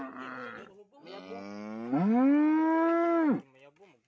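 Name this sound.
animal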